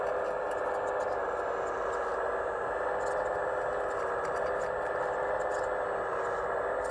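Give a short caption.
Steady whine of a scale RC hydraulic excavator's hydraulic pump running, unchanging in pitch, with faint scattered ticks on top.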